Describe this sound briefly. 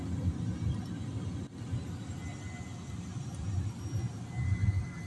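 Small propeller plane's engine and propeller noise heard from inside the cabin, a steady low rumble that gradually eases as the plane rolls along the runway.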